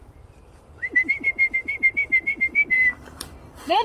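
A person whistling one steady high note with a fast flutter, about seven pulses a second, for about two seconds. A sharp click follows, and near the end a loud voice-like call starts, rising in pitch.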